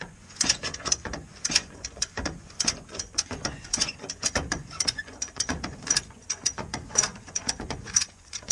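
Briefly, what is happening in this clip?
High-lift jack ratcheting in quick runs of sharp metal clicks as its handle is pumped, driving the jack foot down onto a tire's sidewall to break the bead loose from the rim.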